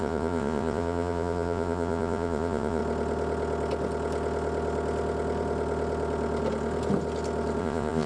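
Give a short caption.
Takeuchi skid steer's diesel engine running steadily as the loader lifts a grapple bucket out of a pickup bed.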